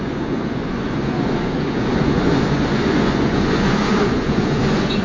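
Seoul Subway Line 5 train running, heard from inside the car: a loud, steady rumble of wheels on rail and traction motors that swells a little partway through.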